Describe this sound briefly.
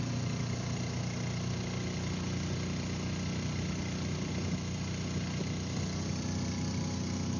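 Motorcycle engine of a tricycle (motorcycle with sidecar) running steadily while riding, heard from inside the sidecar, with a steady hiss of passing air and road under it.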